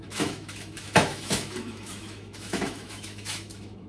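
Kitchen handling sounds as a raw salmon fillet is taken from its plastic package and laid on a foil-lined baking sheet: a few short crinkles and knocks of plastic, foil and metal pan, the sharpest about a second in. A steady low hum runs underneath.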